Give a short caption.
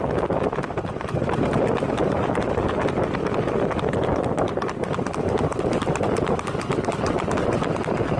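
A horse's hooves beating rapidly and continuously on a dirt road as it runs at speed under a rider, heard over a steady rushing noise.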